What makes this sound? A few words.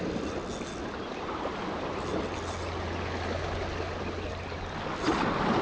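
waves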